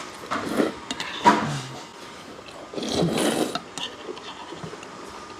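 Close-up eating sounds: a few short bursts of biting and chewing a dumpling, then about three seconds in a longer slurp of noodles from a bowl of cold soybean noodle soup (kong-guksu).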